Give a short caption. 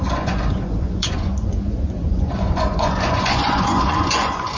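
A budgerigar moving about its wire cage: scattered light clicks and taps of beak and feet on the metal bars and the plastic water dispenser.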